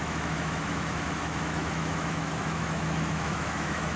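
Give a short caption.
Sri Lankan diesel multiple-unit train idling at a standstill: a steady low engine hum over a loud mechanical whir.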